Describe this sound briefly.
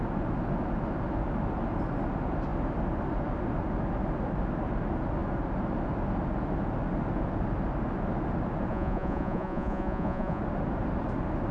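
Steady in-flight cabin noise of a Boeing 777-300ER at cruise, an even rushing of engine and airflow noise.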